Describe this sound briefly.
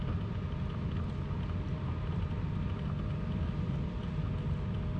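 City street ambience: a steady low rumble with a constant humming tone over it and a few faint clicks.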